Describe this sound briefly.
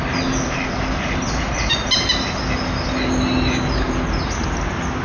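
Mallard ducks quacking, with small songbirds chirping throughout over a steady background hum.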